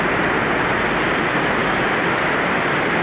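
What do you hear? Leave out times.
Steady, even rushing noise that holds one level, with a few faint high ticks.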